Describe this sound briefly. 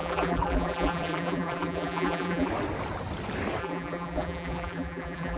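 Small lake waves lapping steadily on a dark gravel shore, a continuous soft wash with gentle swells.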